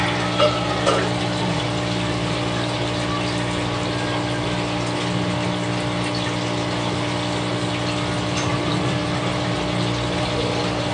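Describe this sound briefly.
Steady hum of an electric water pump running, with a faint trickle of water.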